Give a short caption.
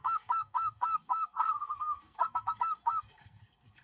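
Local zebra dove (perkutut) calling: a short quick run of staccato cooing notes.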